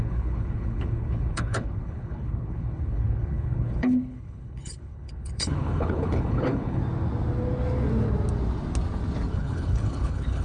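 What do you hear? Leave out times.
Steady low mechanical rumble, as of a running vehicle, with scattered sharp metallic clicks and clinks of tools on car parts.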